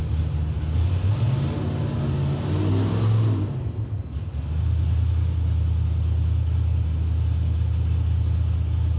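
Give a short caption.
Whipple 3.0-litre supercharged 427 cubic inch LS V8 running on an engine dyno on E85 at 15 pounds of boost.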